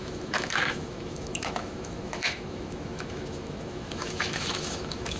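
A handful of light plastic clicks and taps as a battery is fitted into a Samsung Galaxy S4 smartphone, the sharpest click about two and a half seconds in.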